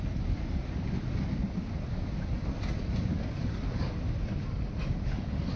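Debris flow of mud and boulders rushing down a channel: a steady heavy rumble, with rocks knocking against each other now and then.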